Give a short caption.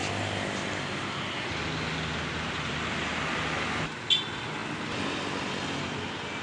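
Steady street traffic noise with vehicle engines running.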